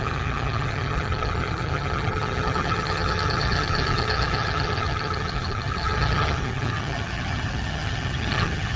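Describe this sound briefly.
Komatsu crawler bulldozer's diesel engine running steadily with a heavy, deep rumble.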